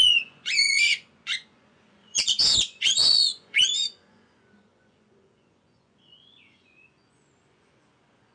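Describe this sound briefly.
Orange-headed thrush singing.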